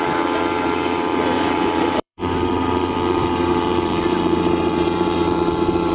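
Steady, many-toned drone of a Balinese bebean kite's humming bow (guangan) vibrating in the wind. It cuts out for an instant about two seconds in.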